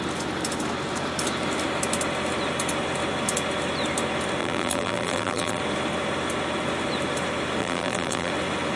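Flatbed tow truck's engine idling steadily, running while the vehicle on its tray is tied down.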